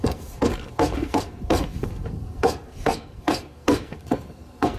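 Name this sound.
rubber mallet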